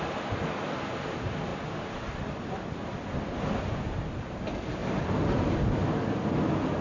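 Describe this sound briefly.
Sea surf breaking and washing in over rocks and sand, a continuous rush that swells louder a few times as bigger waves come in.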